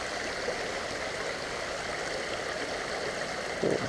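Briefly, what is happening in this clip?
Creek water running steadily over a shallow riffle.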